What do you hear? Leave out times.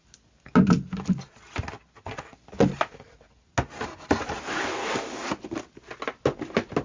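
Handling noise of bat gift boxes and their pieces: a box lid set down and closed, a wooden piece and cardboard tapped and knocked on the cabinet top.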